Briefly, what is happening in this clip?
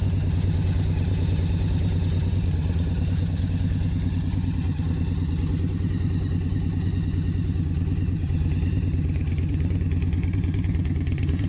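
Big Dog Bulldog trike's air-cooled V-twin engine started.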